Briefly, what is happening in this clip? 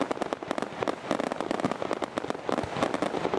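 Aerial fireworks shells bursting close overhead.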